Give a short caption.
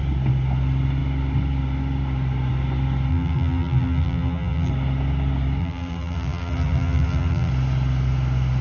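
Komatsu PC30-5 mini excavator's three-cylinder 3D84 diesel engine running steadily as the machine works its boom and bucket in dirt.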